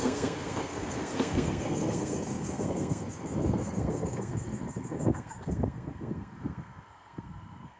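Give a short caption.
Class 323 electric multiple unit pulling away from a station.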